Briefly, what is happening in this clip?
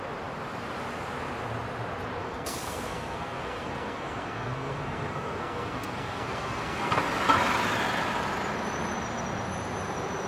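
City road traffic: a steady wash of passing vehicles, with the engines of heavy vehicles rising and falling in pitch.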